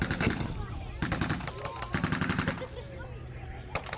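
Blank gunfire from machine guns and rifles in quick, overlapping bursts, dense for the first two and a half seconds and thinning to scattered shots after about three seconds.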